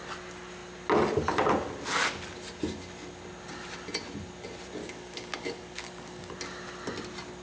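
Aircraft covering fabric being handled: rustling and light ticks as it is pulled up over the elevator frame's edge and rubbed down onto the glue. There is one sharp knock about a second in, as the scissors are set down on the workbench.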